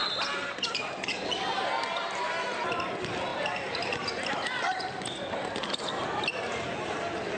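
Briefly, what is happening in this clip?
Live game sound in a large gym: a basketball being dribbled and bouncing on the court, over spectators' voices and shouting.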